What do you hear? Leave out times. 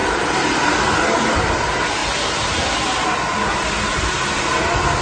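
Handheld hair dryer with a concentrator nozzle running steadily, blowing hot air onto a section of long hair as it is drawn through a round brush: a steady rush of air with a faint whine, swelling briefly a couple of times as the nozzle moves.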